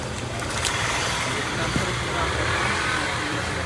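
Steady low background rumble with faint voices.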